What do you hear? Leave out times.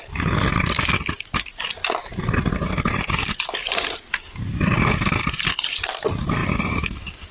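A snap-off utility knife blade shaving curls off a dry bar of soap, scraping with each stroke.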